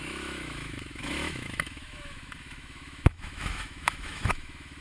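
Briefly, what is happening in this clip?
Dirt bike engine revving up and down again and again as it is ridden along a rough trail, with several sharp knocks and some clatter from the bike over bumps.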